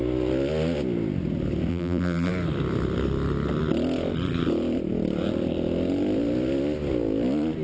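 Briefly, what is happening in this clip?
450-class motocross bike engine at race pace, revving up and down over and over as the throttle opens and closes.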